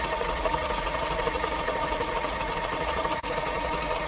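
Film projector running: a steady mechanical rattle with a steady hum, with a brief dropout about three and a half seconds in.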